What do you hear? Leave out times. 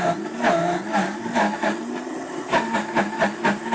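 An old Vitamix blender running on speed 7, grinding unsweetened coconut flakes into coconut butter.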